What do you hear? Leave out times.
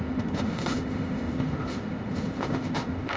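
Small, irregular metallic clicks and light scrapes of watchmaker's hand tools handling a Seiko 6138 chronograph movement clamped in a movement holder.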